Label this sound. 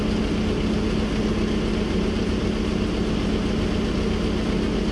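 feed conveyor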